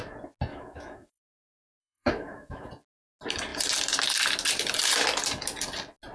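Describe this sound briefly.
A few short rustles of handled cards.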